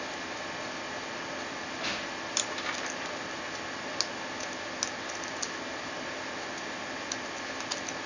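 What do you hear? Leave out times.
Small, sharp metallic clicks at irregular intervals from a lock pick and tension wrench working the five-pin cylinder of a Vachette Ajax 40 mm padlock, which has anti-picking security pins. The pick tip taps and lifts the pins in the keyway.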